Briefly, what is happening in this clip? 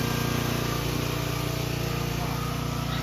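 Small gasoline engine of a pressure washer running at a steady speed.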